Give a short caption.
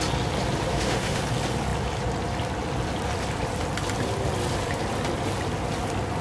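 Hot oil sizzling and bubbling steadily around battered chicken pieces deep-frying in a large wok, over a steady low hum.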